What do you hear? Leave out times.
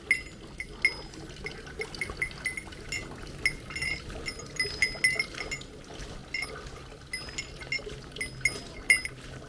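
Small metal bear bell on a walking hiker's pack, jingling in short uneven clusters with the steps.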